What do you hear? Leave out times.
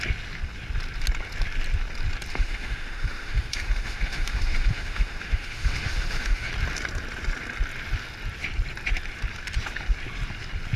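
Mountain bike descending a dirt singletrack at speed: wind buffeting the microphone, knobby tyres rolling over dirt and the bike rattling, with scattered sharp knocks as it hits bumps.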